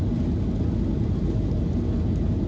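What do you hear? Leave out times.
Boeing 737-800 on its takeoff roll, heard from inside the cabin: its CFM56 engines at takeoff thrust with a loud, steady low rumble.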